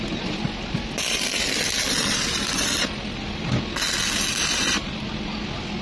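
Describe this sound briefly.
Stick (arc) welding on steel rebar.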